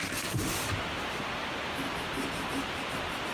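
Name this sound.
pencil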